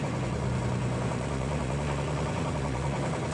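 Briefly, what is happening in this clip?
Engine of a motorised outrigger fishing boat running steadily while the boat is under way, a constant low drone that holds the same pitch throughout.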